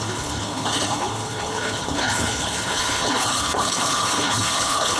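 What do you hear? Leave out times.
Slotted metal turner stirring and scraping a masala of onion, tomato, garlic and ginger frying in ghee in an aluminium karahi.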